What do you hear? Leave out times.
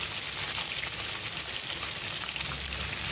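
Egg-and-flour-coated chicken tenders frying in hot oil: a steady, dense sizzle with faint scattered crackles.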